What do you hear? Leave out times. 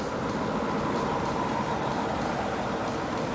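Heavy machinery of a multi-axle hydraulic heavy-haul trailer rig running steadily.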